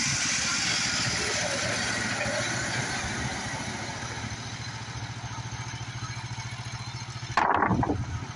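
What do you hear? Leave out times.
Gas-engine portable bandsaw mill sawing through a hard, dry sinker maple log: a steady engine drone under the high hiss of the band blade in the wood.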